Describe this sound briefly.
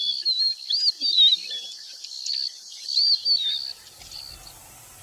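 Wild birds calling and singing in quick, looping, warbling phrases.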